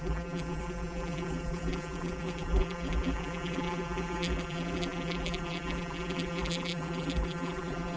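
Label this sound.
truck engine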